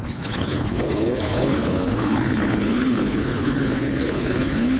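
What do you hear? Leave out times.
KTM 350XC-F dirt bike's single-cylinder four-stroke engine revving hard as it pulls away from a motocross race start, its pitch rising and falling over and over, amid other dirt bikes' engines.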